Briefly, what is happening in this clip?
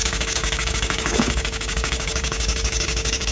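Small RC car suspension part rubbed back and forth in quick strokes on fine P1000 wet-and-dry sandpaper, sanding off material so the part fits. The scratching is faint.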